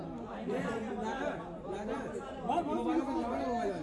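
Several men talking and calling out over one another, the chatter of photographers crowding around to take pictures.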